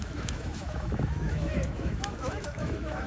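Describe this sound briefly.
Indistinct voices of people talking, with a few knocks of a racehorse's hooves as it walks close by on the dirt track.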